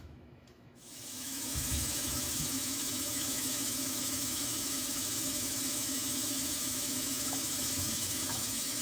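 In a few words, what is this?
faucet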